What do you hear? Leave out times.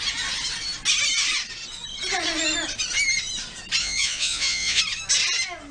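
A flock of gulls calling over one another in many short, high-pitched squawks and squeals, crowding close while being fed.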